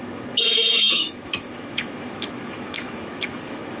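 A metal utensil scraping on a dish once with a brief squeal, then light clicks about every half second.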